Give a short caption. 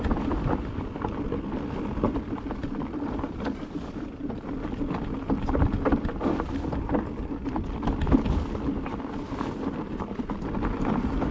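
Mountain bike riding fast down a rough dirt singletrack: a steady rush of tyres on dirt and leaves, with frequent clicks and knocks as the bike rattles over bumps.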